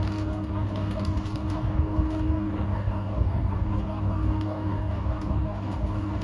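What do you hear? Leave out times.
A steady low hum, like a running fan or small motor, with scattered faint clicks and crackles.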